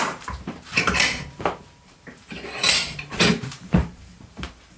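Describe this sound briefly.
Copper sheet, a steel jogging jig and a cast-iron bench vice being worked by hand: irregular metal clanks, clicks and short scraping sounds as the sheet is set in the jig and the vice handle is turned to press the jog into the copper.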